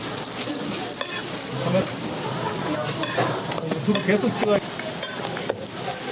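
Hotteok, sweet yeast-dough pancakes, frying in oil on a flat griddle with a steady sizzle. A metal hotteok press clicks and scrapes against the griddle several times as the dough is pressed flat.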